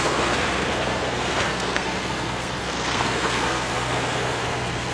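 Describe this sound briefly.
Wind buffeting the microphone over choppy sea water, a steady rushing noise, with a low constant hum underneath.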